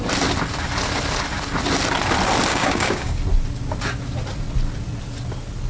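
Cellophane wrapping on a bouquet of roses crinkling as the bouquet is handled and set into a plastic bucket, lasting about three seconds, followed by a couple of light knocks.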